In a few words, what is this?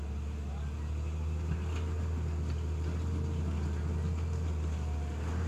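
UTV engine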